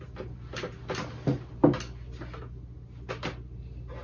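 A pastel stick drawing on paper at an easel: short scratchy strokes at irregular spacing, a few a second, a couple with a light knock, over a low steady hum.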